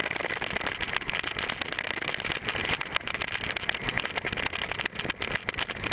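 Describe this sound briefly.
Motorcycle riding along a road, its engine buried under heavy wind buffeting on the camera microphone.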